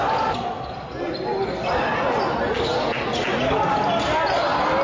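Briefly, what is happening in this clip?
Live basketball game sound in a large sports hall: the ball bouncing on the court and indistinct voices of players and spectators echoing throughout.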